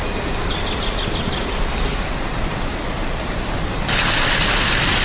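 Outdoor ambience with a low rumble and a few faint chirps. About three and a half seconds in, a louder, brighter hiss of falling, splashing water from a fountain takes over.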